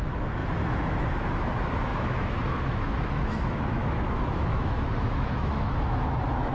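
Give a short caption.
Motorbike riding along a road: steady engine, tyre and wind noise.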